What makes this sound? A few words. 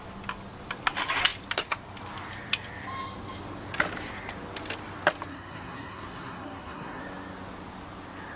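air rifle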